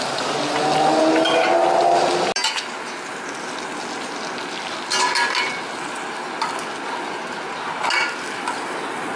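Yeast donut deep-frying in oil with a steady sizzle that swells for a couple of seconds near the start. A slotted metal turner then clinks against the pot a few times around the middle, and once more, sharper, near the end.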